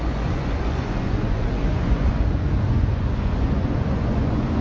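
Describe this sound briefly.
Steady city street traffic noise from cars and buses, picked up by a moving handheld camera's microphone.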